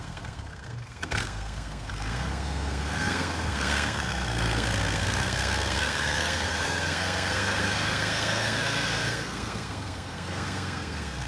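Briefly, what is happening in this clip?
The 1500 cc air-cooled flat-four of a VW Type 2 single-cab pickup, running as the heavy truck drives.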